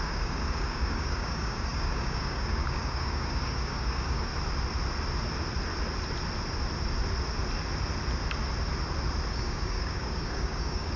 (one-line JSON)
{"title": "Brighton, MI raccoons, Winans Lake", "date": "2010-07-18 02:10:00", "description": "World Listening Day 7/18/10, 2:10 AM. Winans Lake, Brighton MI. Raccoons, Green Frogs, Air Conditioners, Traffic.", "latitude": "42.47", "longitude": "-83.83", "altitude": "266", "timezone": "America/Detroit"}